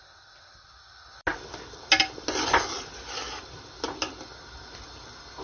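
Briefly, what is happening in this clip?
A metal spatula clinks and knocks against a cooking pot in short sharp strikes.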